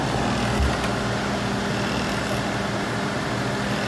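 Steady low room noise: a constant electrical hum with hiss, and one soft bump just under a second in.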